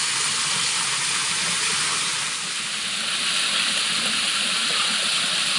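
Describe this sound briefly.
Steady rushing of a waterfall and stream, an even high hiss with no rhythm.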